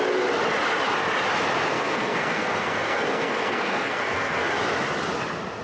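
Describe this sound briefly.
An Amtrak ACS-64 electric locomotive and its passenger train pass at speed.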